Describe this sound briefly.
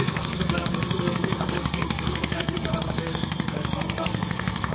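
A boat's engine running with a fast, even beat, with people's voices in the background.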